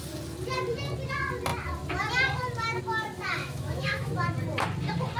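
Children's voices nearby, high-pitched chatter and calls, over a steady low background hum, with a sharp click about one and a half seconds in and a louder one near the end.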